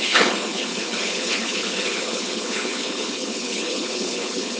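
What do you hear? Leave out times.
Tap water running steadily from a sink faucet into a wash basin, filling it with warm water for a bed bath.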